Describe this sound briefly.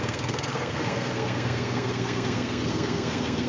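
Single-cylinder horizontal diesel engine running steadily under load, driving a chaff cutter that is shredding corn stalks, its hum mixed with the hiss and rattle of chopped stalks being thrown out.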